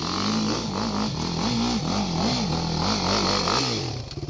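Sport ATV engine revving up and down again and again while the quad is pulled along on a tow strap, then dropping to a steady, pulsing idle near the end.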